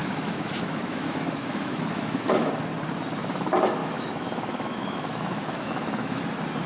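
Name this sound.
lumber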